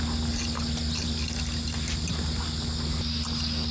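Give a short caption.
Insects chirring steadily in the field, over a low steady hum, with scattered faint ticks.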